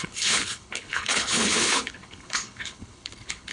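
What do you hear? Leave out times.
Pokémon card blister pack being torn open by hand.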